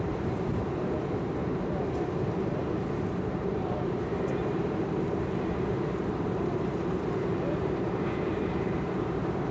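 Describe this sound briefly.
Steady drone of a coastal passenger ship's machinery heard on deck, an even low hum with no change in level.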